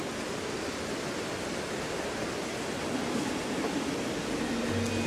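Dense, even murmur of a large congregation exchanging the sign of peace in a church. About four and a half seconds in, steady held notes of a sustained chord come in beneath it.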